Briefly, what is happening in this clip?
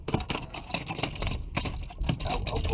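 A just-landed sheepshead flopping on a boat deck.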